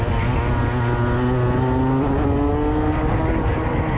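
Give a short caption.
Racing kart engine heard onboard at race speed. Its pitch climbs steadily along each straight and drops sharply as the driver lifts off for a corner, several times over.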